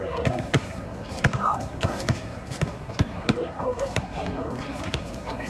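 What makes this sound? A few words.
basketball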